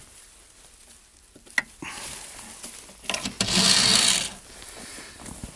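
Dry swale grass rustling and being rubbed by hands, with a sharp click about one and a half seconds in and a louder burst of rustling about three and a half seconds in.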